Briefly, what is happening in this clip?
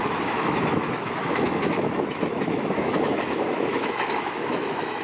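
Diesel-hauled passenger train passing: a steady rumble with the wheels clicking rapidly over the rail joints as the coaches roll by.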